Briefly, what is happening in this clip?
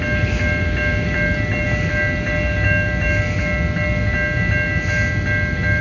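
Railroad crossing warning bell ringing steadily at a lowered-gate level crossing, its bright tones repeating without pause.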